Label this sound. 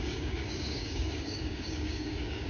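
freight train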